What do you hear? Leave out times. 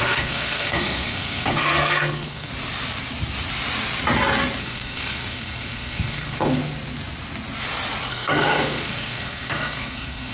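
Onions and a chuck roast sizzling steadily on a Blackstone flat-top griddle.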